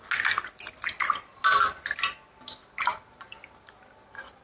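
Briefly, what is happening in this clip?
Pieces of mangur catfish being washed by hand in water in a steel vessel: faint, irregular splashes and wet squelches in short bursts with pauses between.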